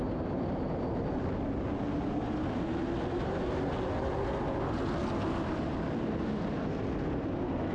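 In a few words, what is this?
race car engine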